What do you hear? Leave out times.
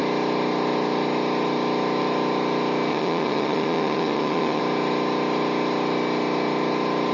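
A motor running with a steady, unchanging hum made of several fixed tones.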